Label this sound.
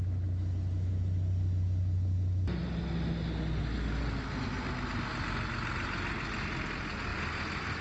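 truck engine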